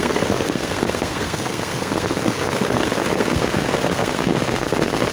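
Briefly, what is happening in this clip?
Heavy rain falling steadily on open water and trees, a dense, even patter.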